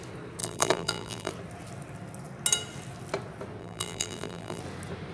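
Metal forks clinking and scraping against a glass mixing bowl while tossing flour-coated fish pieces. A handful of sharp, irregular clinks, a few with a brief glassy ring.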